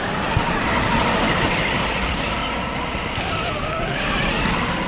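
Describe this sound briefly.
Radio-controlled crawler truck driving: electric motor and gear whine rising and falling with the throttle.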